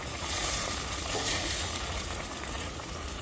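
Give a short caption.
Liquid sizzling in a stainless steel pot on the stove, with two light knocks against the pot.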